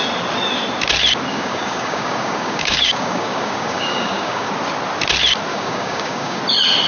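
Camera shutter clicks, four of them about two seconds apart, over a low steady hiss with a few faint bird chirps between.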